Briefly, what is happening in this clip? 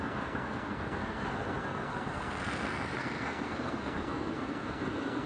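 Steady city street traffic noise from cars and trams on a cobbled junction.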